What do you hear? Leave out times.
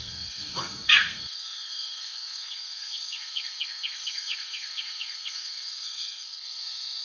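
Wildlife ambience: a steady high-pitched chorus of calling creatures, with scattered bird calls and chirps.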